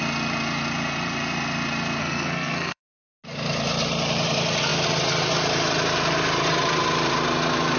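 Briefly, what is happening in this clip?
MC328 walk-behind two-wheel tractor's petrol engine running steadily under load, driving its BladeRunner 60 mower deck through tall grass and weeds.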